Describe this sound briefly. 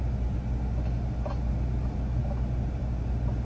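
Steady low drone of an idling semi-truck engine heard inside the cab, with faint film dialogue coming from a small screen's speaker in short snatches.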